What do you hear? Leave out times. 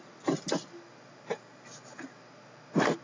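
Hockey card boxes being handled on a tabletop: a run of short knocks, taps and scrapes as the boxes are picked up, set down and opened, with quieter gaps between.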